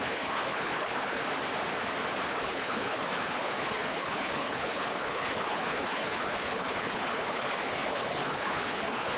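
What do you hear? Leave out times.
Mountain stream rushing over rocks, a steady, even rush of water that does not change.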